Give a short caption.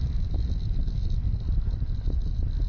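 Wind buffeting and road rumble picked up by an SJ1000 action camera on a homemade handlebar mount during a fast road-bike descent, with many short rattling ticks from the mount.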